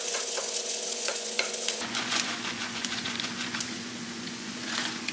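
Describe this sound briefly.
Fried rice sizzling steadily in sesame oil in a nonstick frying pan while a wooden spoon stirs and scrapes through it with many light clicks.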